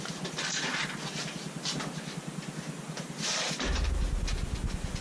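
A few short scrapes and clicks of hands working parts on a bicycle held in a repair stand, with a low steady hum setting in about three and a half seconds in.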